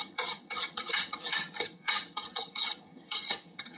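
Utensil scraping and tapping against a ceramic plate, scraping mashed banana off into a mixing bowl: a quick, irregular run of short clicks and scrapes, about three a second.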